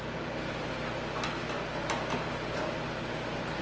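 Steady background hum with a few faint, light clicks of small metal hardware as a nut is threaded by hand onto a long machine screw.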